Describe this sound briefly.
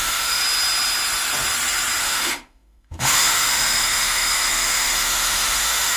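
Cordless drill spinning a worn 5 mm round chainsaw file against the cutter teeth of a chainsaw chain, sharpening them: a steady high motor whine over the scrape of the file.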